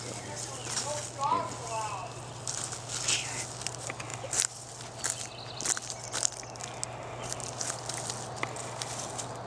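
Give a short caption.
Footsteps and rustling through tall grass and dry brush, with irregular crackles of twigs underfoot, over a steady low hum.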